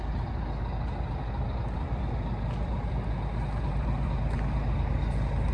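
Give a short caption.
Scania Irizar coach's diesel engine idling steadily: a low, even rumble that grows slowly louder.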